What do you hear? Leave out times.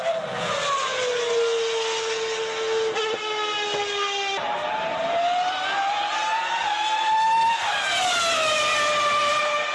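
2003 Formula 1 cars' 3.0-litre V10 engines screaming at high revs as several cars pass. The pitch climbs and falls again several times, with sudden drops at gear changes.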